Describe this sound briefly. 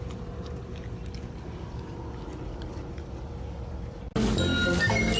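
A raccoon eating crunchy ring cereal, with many sharp, irregular crisp cracks as it bites and chews.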